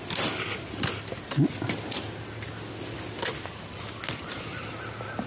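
Dry, charred bamboo stems and litter snapping and crackling under gloved hands as they work at the base of a bamboo clump, with about half a dozen sharp cracks at uneven intervals.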